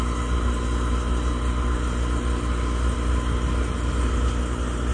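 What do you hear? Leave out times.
Steady low hum with a faint hiss from aquarium equipment running, unchanging throughout.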